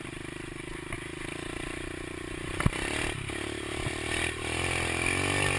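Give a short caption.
Kawasaki KLX110 pit bike's small air-cooled four-stroke single-cylinder engine running while ridden, revving up and down.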